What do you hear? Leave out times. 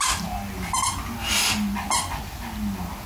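A Yorkshire terrier and a pit bull puppy at play, quiet overall: a few soft, short, low dog vocalisations and scattered light taps.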